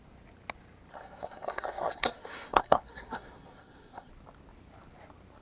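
Handling and movement noise: rustling with a few sharp clicks and knocks, loudest between about one and a half and two and a half seconds in.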